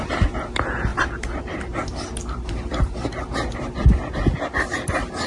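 A dog panting faintly, with small mouth clicks, and one soft low bump about four seconds in.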